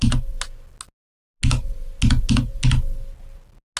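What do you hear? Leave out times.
Computer keyboard keys and mouse buttons clicking in short clusters of a few quick clicks, with pauses between.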